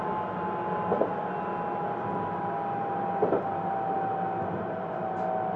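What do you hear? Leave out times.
Hokuetsu Express HK100 electric railcar running, heard from inside the car.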